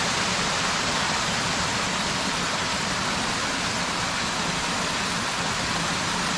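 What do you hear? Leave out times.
Steady rush of a fast-flowing mountain stream spilling over rocks and a small waterfall.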